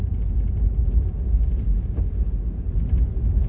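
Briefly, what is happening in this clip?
Car driving along a road: a steady low rumble of engine and tyre noise, with occasional faint clicks.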